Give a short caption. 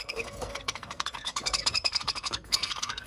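Budgerigars chattering in bouts of rapid high chirps.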